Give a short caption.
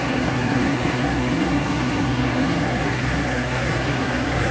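John Deere 2025R compact tractor's three-cylinder diesel engine running steadily at a constant speed.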